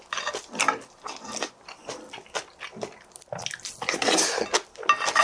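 Close-miked eating sounds: wet chewing of bibimbap, with a wooden spoon clicking and scraping against a ceramic bowl in quick, irregular bursts, and a brief squeaky scrape near the end.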